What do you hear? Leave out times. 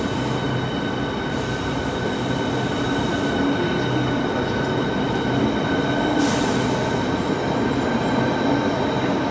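Southeastern Class 395 Javelin electric train pulling out of the platform, running with a steady rumble and several steady whining tones, getting gradually louder as it gathers speed. A few short bursts of hiss come and go in the first two-thirds.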